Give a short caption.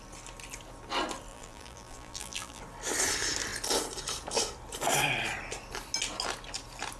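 Eating sounds at a meal of chicken soup: scattered light clicks of chopsticks, tongs and a ladle against bowls and the pot, with a few short bursts of slurping broth and chewing.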